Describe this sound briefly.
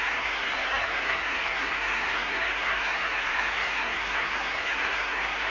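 Audience applauding steadily at the close of a solo piano piece.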